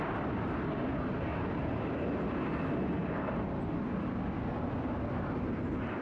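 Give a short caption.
Jet engines of an Airbus A319 rolling out on the runway after landing, a steady broad rush.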